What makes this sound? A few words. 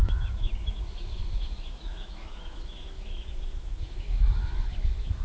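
wind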